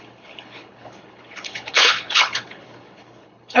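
Crinkly rustling of paper and packaging being handled, a short burst of crackles about two seconds in. A woman's voice starts near the end.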